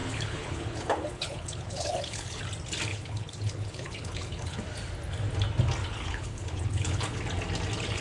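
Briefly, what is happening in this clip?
Tap water running steadily into a stainless steel kitchen sink while stainless steel bowls are scrubbed with a sponge and rinsed.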